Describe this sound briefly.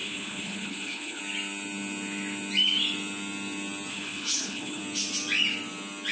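Budgerigars chirping and squawking in short calls, with sharp clicks among them in the first part.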